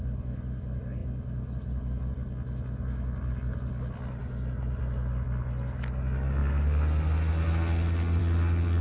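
Cessna 206 floatplane's piston engine and propeller running steadily, then growing louder with a shift in pitch about six and a half seconds in.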